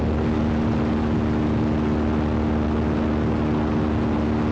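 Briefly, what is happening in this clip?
Wind rushing through the open door of a small single-engine plane in flight.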